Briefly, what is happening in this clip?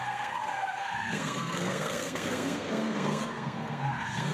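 Drift cars' engines revving hard, the pitch rising and falling continuously as the throttle is worked, with tyres squealing and skidding through long slides.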